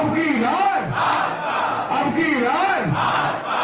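A crowd of men shouting a short protest slogan in unison, over and over, with raised voices repeating about once a second.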